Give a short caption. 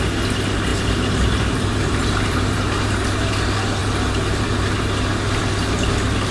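Aquarium aeration: a steady low hum with an even water-like hiss and bubbling, unchanging throughout.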